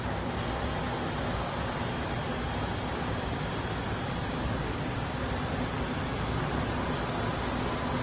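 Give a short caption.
Steady in-flight cockpit noise of a Dornier 328JET on approach: the even rush of airflow and the drone of its turbofan engines.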